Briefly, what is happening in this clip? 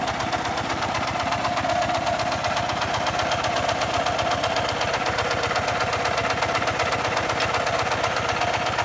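Kubota RT140 walking tractor's single-cylinder diesel engine idling steadily, with a fast, even chugging beat.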